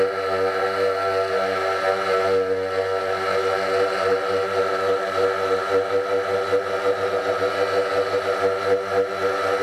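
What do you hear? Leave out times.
Quadcopter drone's electric motors and propellers whirring in flight, picked up by the drone's own on-board camera: a steady buzzing hum holding a few fixed pitches.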